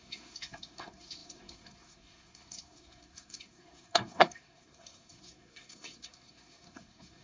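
Small wet clicks and squelches of fingers handling raw peeled shrimp on a glass plate, with a louder double knock about halfway through.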